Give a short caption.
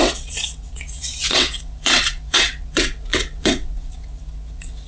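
Stiff paper and card rustling and snapping as the iPhone's leaflets and Apple sticker card are handled.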